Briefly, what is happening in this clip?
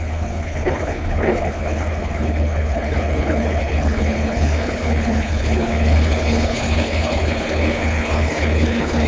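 Heavy earthmoving machinery working on the silted riverbed: an engine running steadily under a deep rumble.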